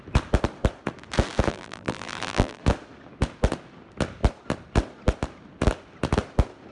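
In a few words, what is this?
fireworks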